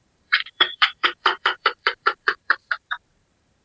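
Whispered laughter: a quick run of about a dozen breathy 'ha' puffs, about five a second, pushing the breath out to the very end, growing fainter over the last few and stopping a little past three seconds in.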